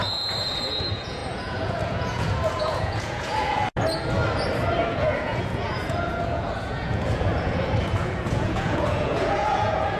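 Basketball dribbled on a hardwood gym floor, with indistinct voices of players and spectators echoing in a large gym; the sound cuts out for an instant about three and a half seconds in.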